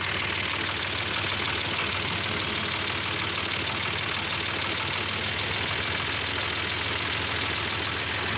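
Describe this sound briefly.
Tractor diesel engine running steadily while the tractor reverses slowly.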